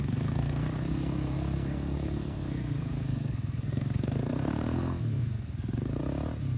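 ATV engine revving hard with its mud tires spinning in deep mud while the machine is bogged down. About four and a half seconds in, the revs start rising and falling repeatedly.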